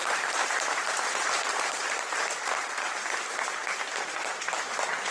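Audience applauding, the clapping dense at first and thinning to more scattered claps toward the end.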